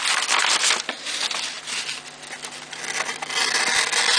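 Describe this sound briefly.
Paper crackling as a sheet is handled.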